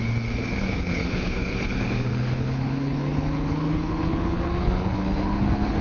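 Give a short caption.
Motorcycle engine under way.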